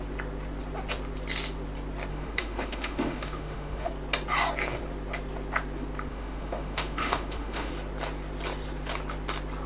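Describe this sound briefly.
Someone chewing and biting spicy chicken feet.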